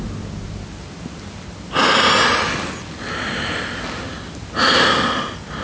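A person breathing heavily: two sharp, noisy breaths about three seconds apart, each followed by a softer breath out.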